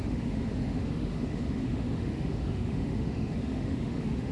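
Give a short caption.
Airliner cabin noise during the final approach: a steady low roar of the jet engines and rushing air, heard from inside the cabin, with a faint steady high whine.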